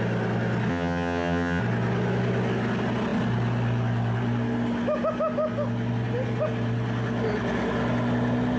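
Bentley W12 engine idling with the exhaust removed after the primary pipes, a steady, loud open-pipe drone. A person laughs briefly about halfway through.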